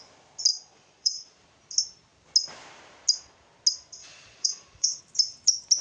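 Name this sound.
lovebird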